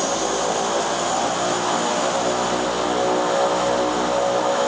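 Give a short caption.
De Havilland Canada DHC-6 Twin Otter's twin PT6A turboprop engines and propellers running, heard from inside the cockpit.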